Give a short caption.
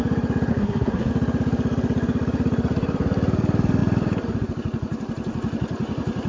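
Motorcycle engine running while riding.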